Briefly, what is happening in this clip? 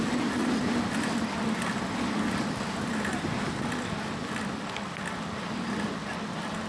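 Steady rolling noise of a bicycle riding along a paved trail, heard from the rider's own camera, with a few faint clicks and rattles.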